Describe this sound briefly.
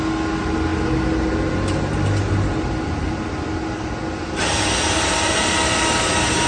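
Steady machine hum with a constant mid-pitched whine.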